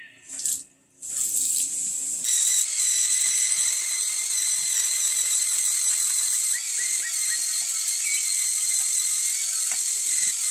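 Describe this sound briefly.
Handheld electric spin scrubber running with a high, steady whine as its bristle brush scrubs a ceramic sink and faucet.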